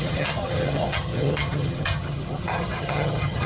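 Fish sizzling as it fries on a large street-stall tawa, with sharp metal clinks about every half second and short scrapes of a steel spatula on the griddle.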